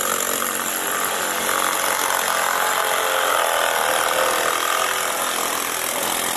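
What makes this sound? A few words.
reciprocating saw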